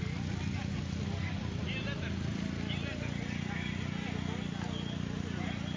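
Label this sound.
vehicle engine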